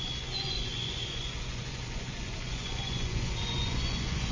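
Steady street traffic noise, mostly a low engine and road rumble from passing vehicles, growing a little louder near the end.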